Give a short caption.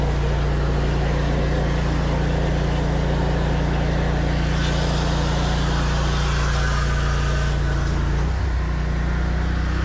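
A high-pressure drain jetter's engine-driven pump runs steadily at a constant pitch.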